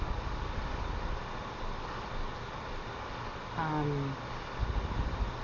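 Steady low rumble and hiss of an open microphone on a web-conference audio line while no one speaks, with a brief voice sound about four seconds in.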